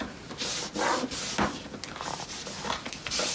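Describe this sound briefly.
Soft rubbing as spilled craft glue is wiped up, in several short strokes.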